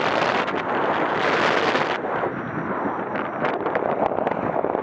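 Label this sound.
wind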